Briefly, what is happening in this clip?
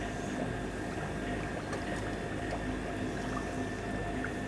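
Breaded chicken breast shallow-frying in hot oil in a wok: a steady sizzle over a constant background hum.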